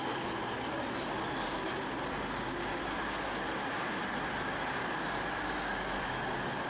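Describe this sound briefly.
V/Line VLocity diesel multiple unit rolling slowly past at close range, its underfloor diesel engines running and its wheels rumbling steadily on the rails.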